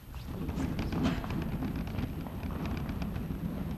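Camcorder handling noise: a heavy rumble with many irregular knocks and clicks as the camera is moved and carried about, with footsteps on a hard hall floor among the knocks.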